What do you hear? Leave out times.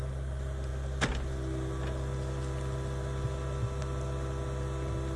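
Kubota KX057-5 mini excavator's diesel engine running steadily, a low drone with a hum of higher tones over it, broken by a few sharp knocks.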